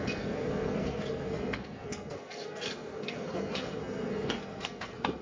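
Metal spatula scraping and clanking against a steel wok as rice noodles are stir-fried, in repeated irregular strikes over a steady rushing background.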